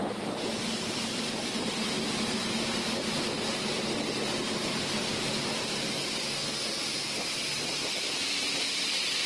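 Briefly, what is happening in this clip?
TOS Svitavy PWR 422 twin-shaft multi-rip saw starting up and running with no workpiece.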